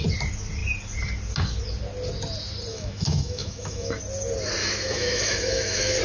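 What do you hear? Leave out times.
Birds chirping and singing faintly throughout, with a few sharp clicks scattered among them.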